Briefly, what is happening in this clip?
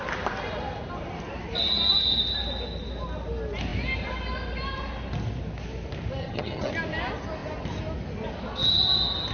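Volleyball match in a gymnasium: spectators calling out and shouting, a referee's whistle blown in several short, steady blasts, and thuds of the ball being played.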